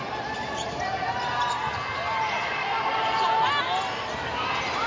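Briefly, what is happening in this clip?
Basketball game in an indoor gym: the ball bouncing on the hardwood court and short sneaker squeaks, over the steady chatter and calls of the crowd.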